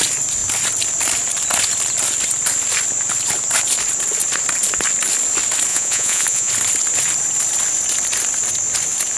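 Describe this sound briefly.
A steady high-pitched insect drone runs throughout, over scattered light footsteps of sandals on a muddy dirt road and small clicks and rustles.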